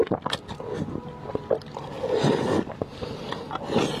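Wet slurping and sucking as marrow is drawn out of a roasted beef marrow bone: a few sharp slurps at the start, a longer airy slurp about two seconds in and a shorter one near the end, with wet mouth clicks in between.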